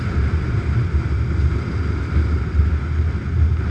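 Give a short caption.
Motorcycle riding at steady road speed: a continuous engine drone mixed with heavy wind rumble on the bike-mounted microphone.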